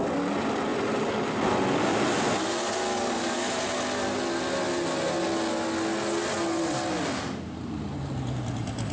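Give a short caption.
Drag-race car engines.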